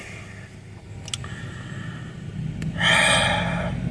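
A man's breath, a long sigh or drawn breath, about three seconds in. Under it runs the low, steady rumble of a truck engine, which grows louder in the second half.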